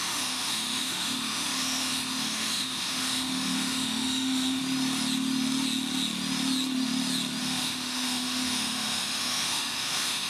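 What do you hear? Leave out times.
Angle grinder with an abrasive disc grinding the steel head of a ball peen hammer held in a vise.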